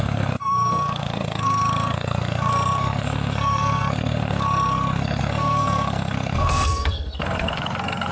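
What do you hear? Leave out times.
Tractor engine running steadily.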